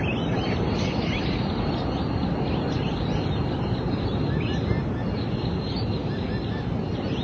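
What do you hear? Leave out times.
Several wild birds calling in a dawn chorus over a steady low background noise.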